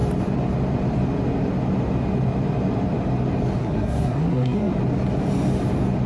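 Steady low hum and hiss of room tone, with a couple of faint short taps.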